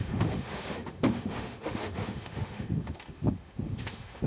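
Irregular rubbing and thumping on the microphone, like wind buffeting and handling noise, uneven in level with no steady tone standing out.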